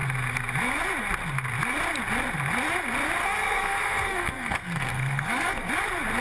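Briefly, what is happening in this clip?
Small two-stroke engine of a radio-controlled car, heard close up from on board, revving up and falling back again and again with short steady stretches at part throttle.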